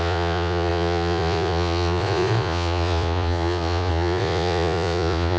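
Ford mud truck's engine running at high revs, held steady at first and then revved up and down several times from about one and a half seconds in, as its lugged tires spin and fling mud.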